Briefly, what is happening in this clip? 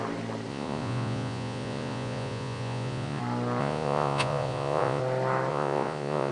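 XtremeAir XA42 aerobatic monoplane's propeller and six-cylinder Lycoming engine drone as it flies aerobatics overhead.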